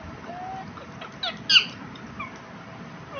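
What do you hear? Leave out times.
Indian ringneck parakeet calling: soft gliding whistles.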